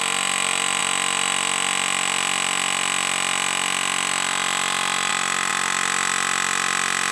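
Pneumatic air hammer hammering continuously on the end of a rust-seized axle half shaft stuck in the splines of a BMW E46 M3 rear wheel hub, a steady, fast, even chatter of metal on metal.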